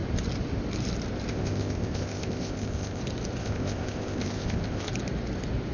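Steady city street traffic noise, with a few light crinkles and clicks from plastic ice-cream-bar wrappers being handled.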